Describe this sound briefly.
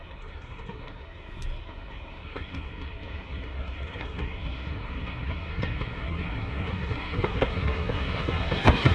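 Ex-LSWR M7 class 0-4-4 tank steam locomotive no. 30053 and its coaches passing by.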